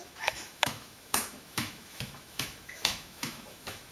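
A crawling baby's hands slapping on a bare hardwood floor, a sharp pat about every half second.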